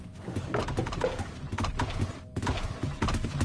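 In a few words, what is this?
knocks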